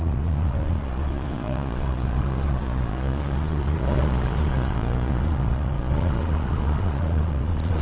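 Volvo coach's diesel engine idling: a steady low hum.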